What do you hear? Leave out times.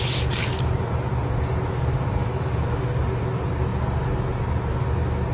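Deli watercolour pencil scratching lightly on paper as a swatch box is shaded in.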